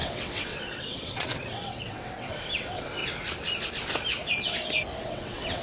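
Small birds chirping in short, quick calls, thickest between about two and a half and four and a half seconds in. One sharp click comes about a second in, likely a camera shutter.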